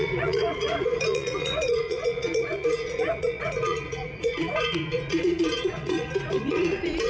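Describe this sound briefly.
A row of large metal cowbells hung from a wooden beam by leather straps, rung by hand, clanging and ringing over one another without a break.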